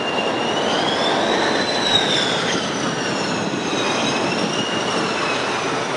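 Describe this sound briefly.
F-16 fighter jet on landing approach.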